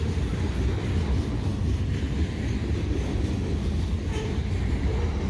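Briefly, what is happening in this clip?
Freight cars rolling past close by: a steady rumble of steel wheels on rail with a light rhythmic clatter.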